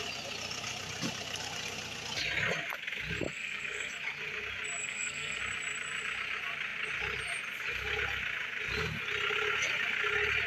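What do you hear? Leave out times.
Mahindra jeep engine running under load as the jeep climbs a rough dirt forest track, slowly getting louder as it comes closer.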